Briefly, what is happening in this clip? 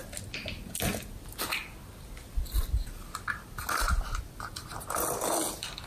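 Close handling sounds of small plastic topping containers: scattered clicks and taps of bottles and lids.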